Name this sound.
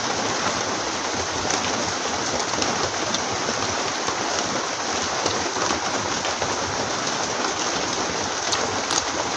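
rain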